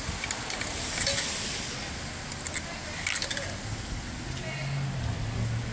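Coins jingling and clinking into a coin-operated street parking meter: a quick run of sharp metallic clinks in the first second or so, and another clink about three seconds in.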